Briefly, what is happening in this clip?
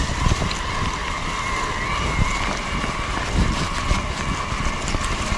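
Wind buffeting a GoPro action camera's microphone while on the move, over a constant low rumble, with a steady whine that wavers slightly in pitch.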